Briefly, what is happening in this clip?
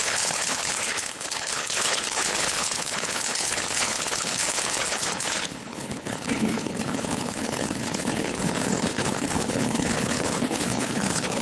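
Ground firework fountains spraying sparks with a steady rushing hiss.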